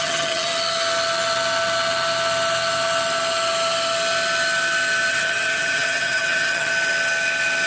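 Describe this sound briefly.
Homemade CNC machine cutting a wooden block with an end mill.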